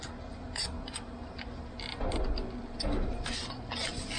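Scattered small clicks and taps of the plastic cassette door and transport plate of a Sony cassette deck being handled and worked loose by hand, with two heavier bumps about three and nearly three seconds in.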